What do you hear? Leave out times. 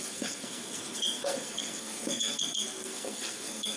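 Whiteboard marker squeaking and tapping across the board as words are written: a faint run of short, irregular squeaks and ticks.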